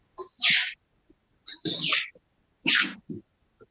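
A person clearing their throat in three short breathy bursts, about half a second, two seconds and three seconds in.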